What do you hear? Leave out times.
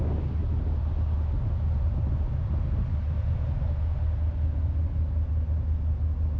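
A motorboat underway.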